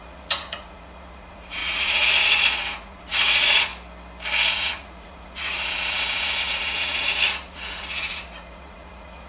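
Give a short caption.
Wood lathe hum under the scrape of a hand-held turning tool, a scraper, cutting a spinning wooden spindle.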